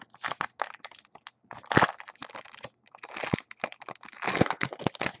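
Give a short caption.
Foil trading-card pack wrapper being torn open and handled, crinkling and crackling in irregular bursts with a few sharper cracks.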